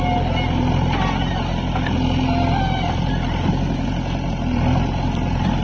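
Diesel engines of a JCB 3DX backhoe loader and a Mahindra tractor running steadily, a continuous low engine hum.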